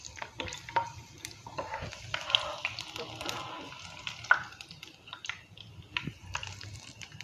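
Green chillies frying in hot coconut oil, a faint sizzle, with scattered clicks and taps of a perforated skimmer against the pan and plate as the fried chillies, ginger and garlic are scooped out.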